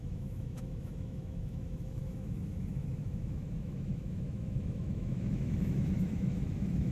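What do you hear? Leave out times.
Automatic car wash machinery heard from inside the car's cabin: a low rumble that grows steadily louder.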